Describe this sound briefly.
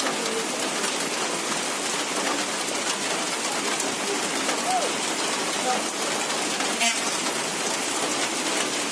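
Heavy rain falling steadily on a road, an even hiss throughout.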